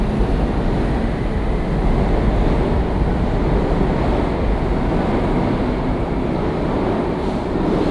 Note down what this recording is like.
Walk along the track, To the direction of the MRT station